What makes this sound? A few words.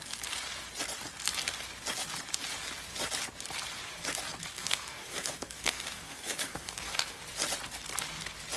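slime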